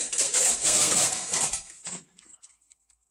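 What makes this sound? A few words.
plastic packaging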